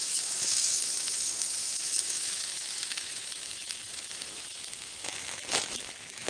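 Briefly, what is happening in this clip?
A steak sizzling as it sears on a hot stone over campfire embers.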